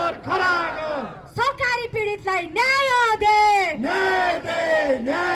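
A woman shouting into a microphone, her voice amplified through horn loudspeakers in a run of short, high-pitched calls, each half a second to a second long.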